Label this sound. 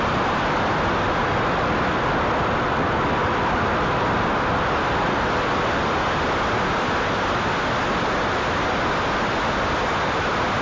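ducted fan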